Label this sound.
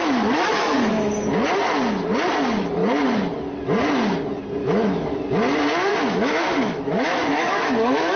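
car engine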